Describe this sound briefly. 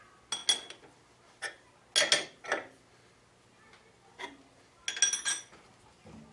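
Steel open-end wrench clinking against the hex nut and steel hold-down clamp of a mill setup: a string of sharp metallic clinks, some in quick pairs, each with a short ring.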